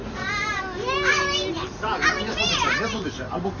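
Young boys' high-pitched voices talking and calling out, several rising and falling calls overlapping through the middle, over a steady low background noise.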